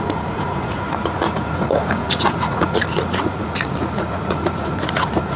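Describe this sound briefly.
Close-miked eating of boiled blue crab: chewing.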